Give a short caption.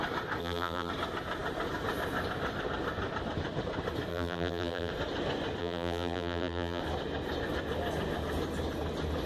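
WDM3A ALCO diesel-electric locomotive chugging hard under load, with train wheels clattering on the rails.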